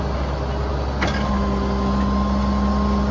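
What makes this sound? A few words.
garbage truck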